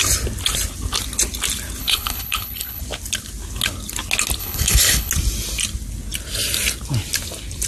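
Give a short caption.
A person chewing fried chicken gizzards close to the microphone, with a continuous run of quick, crisp, irregular crunches.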